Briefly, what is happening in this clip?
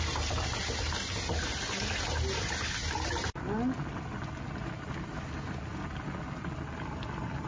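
Kitchen tap running hard onto maesaengi seaweed being rinsed by hand in a mesh strainer in a steel sink.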